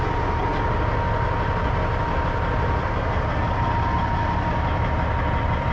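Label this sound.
truck engine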